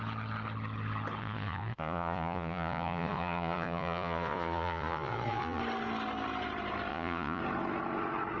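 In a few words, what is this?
propeller aircraft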